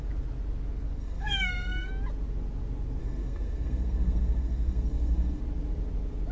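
A cat shut in a plastic pet carrier meowing in protest: one drawn-out meow about one and a half seconds in, and another starting near the end. A steady low rumble runs underneath.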